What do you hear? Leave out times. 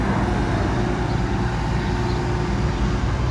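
Steady outdoor street noise, mostly a low rumble of road traffic.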